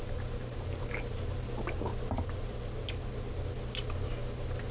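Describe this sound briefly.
A man drinking from a plastic water bottle: faint swallowing and mouth sounds, with a few light clicks from the bottle being handled, over a steady low hum.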